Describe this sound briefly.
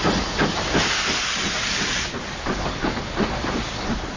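Two steam locomotives, BR Standard Class 4MT tank No. 80080 and LMS Coronation Class Pacific No. 6233, pulling a passenger train past, with a loud hiss of steam escaping around the cylinders over the knocking of wheels on rail joints.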